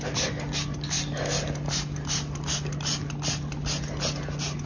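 Handheld plastic trigger spray bottle pumped over and over, each squeeze giving a short hiss of mist, about two and a half squirts a second in a steady rhythm.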